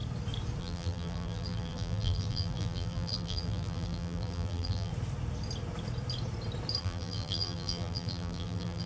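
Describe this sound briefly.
Outdoor ambience.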